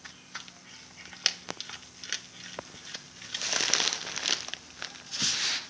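Dry, crinkly rustling and scuffling from a cat tussling with a rat. Scattered light clicks and taps come first, then two louder bursts of rustling, each about a second long, in the second half.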